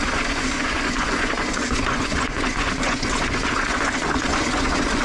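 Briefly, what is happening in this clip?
Mountain bike rolling fast down a rocky dirt singletrack.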